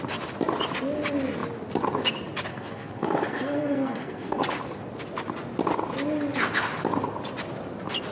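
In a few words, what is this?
tennis rally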